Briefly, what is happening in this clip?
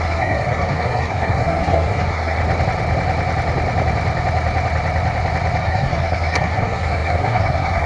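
Motorcycle engine running at low speed.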